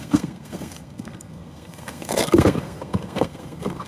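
Cardboard packaging of a PlayStation 4 console box being handled and opened: the inner cardboard tray rubbing and sliding out. A light knock comes under half a second in, and a louder scrape about two and a half seconds in.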